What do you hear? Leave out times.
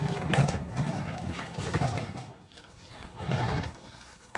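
A Henry vacuum cleaner, switched off, dragged and rolled across a gritty concrete floor in several loud, uneven bursts of scraping and knocking.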